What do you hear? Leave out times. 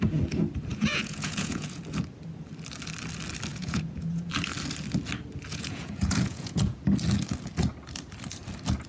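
Slushie slime, a clear glue slime packed with small beads, being squished, stretched and kneaded by hand.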